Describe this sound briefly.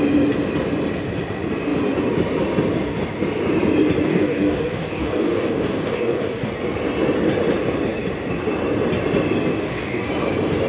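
An Indian Railways passenger train passing a level crossing.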